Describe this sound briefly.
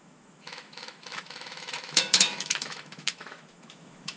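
Airsoft fire.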